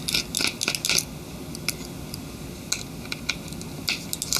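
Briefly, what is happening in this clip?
Small Phillips precision screwdriver undoing the tiny silver screws of a Samsung Galaxy Note 3's rear housing.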